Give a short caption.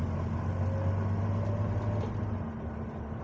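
Bus engine running steadily, heard from inside the passenger saloon.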